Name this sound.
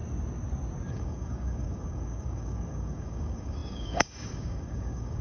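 golf club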